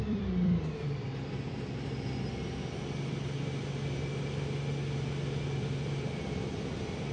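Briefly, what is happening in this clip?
Wright StreetLite single-deck bus heard from inside the cabin: the diesel engine note dips, climbs as it pulls and holds, with a faint high whine rising and falling with it.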